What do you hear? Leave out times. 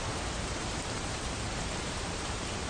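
Thunderstorm rain falling steadily as an even hiss.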